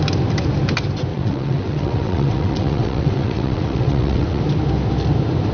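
Steady low rumble of road traffic, with a few light clicks of small plastic plant pots being handled.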